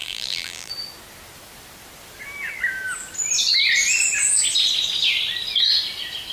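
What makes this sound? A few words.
bird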